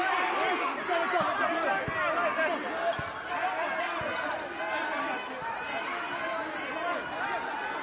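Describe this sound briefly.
Many voices talking and shouting over one another in a large gym.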